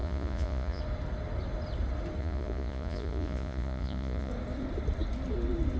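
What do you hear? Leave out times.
Pigeons cooing over and over, with short high chirps from small birds, over a steady low rumble and a constant hum.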